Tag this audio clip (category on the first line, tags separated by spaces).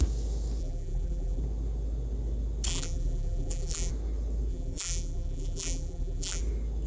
Sound effects > Objects / House appliances
scoop ice-cream-scooper foley Phone-recording